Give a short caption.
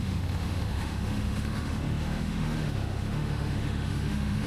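ATV engine running at low revs, its pitch shifting up and down a few times.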